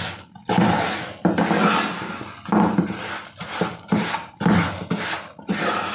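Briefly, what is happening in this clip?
Wooden spatula stirring and scraping a thick mixture of roasted semolina and sugar syrup around a frying pan.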